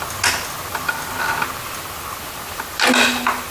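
Distributor being lowered by hand into a V8 engine block: a light click and a few faint ticks, then a louder short clunk about two and a half seconds in as the distributor drops into place on its drive gear.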